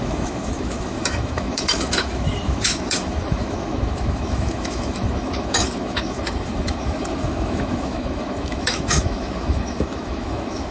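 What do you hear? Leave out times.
A metal spoon clinking and scraping against a ceramic plate while scooping fried rice, in scattered single sharp clicks, a few close together, over steady background noise.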